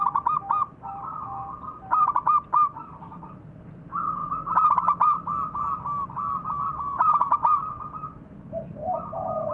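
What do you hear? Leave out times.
Zebra dove (perkutut) cooing: phrase after phrase of its rapid, staccato trilled coo, each a quick run of clipped notes, with a few short lower notes between some phrases.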